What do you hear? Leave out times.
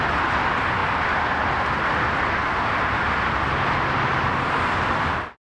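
Rolls-Royce Trent 7000 turbofans of an Airbus A330-900 running at taxi power, a steady jet rush with a low rumble beneath.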